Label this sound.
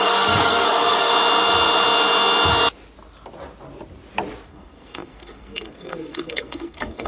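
heat gun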